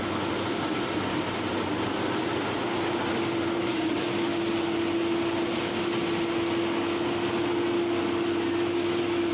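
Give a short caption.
Plasser Duomatic 08-32 C track tamping machine running and working.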